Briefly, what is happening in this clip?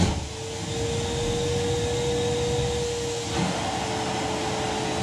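Rowenta vacuum cleaner running steadily with a constant motor hum and rush of air.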